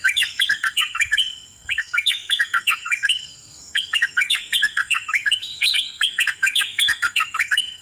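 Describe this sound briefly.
Stripe-throated bulbul singing.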